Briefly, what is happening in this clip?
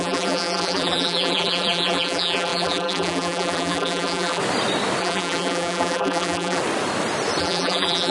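Mountain stream rushing steadily over rocks in a small cascade.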